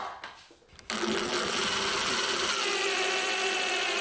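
Cordless drill driving a screw through a pine apron strip into a birch butcher-block slab: a steady motor whine that starts about a second in, its pitch falling slightly partway through.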